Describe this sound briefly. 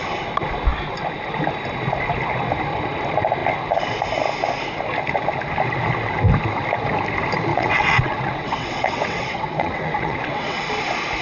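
Underwater sound of scuba divers breathing through regulators.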